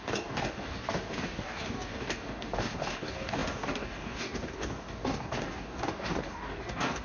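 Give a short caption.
Wooden passenger coaches rolling past close by, their wheels clicking and knocking over the rail joints in a steady, uneven clickety-clack over the rumble of the train.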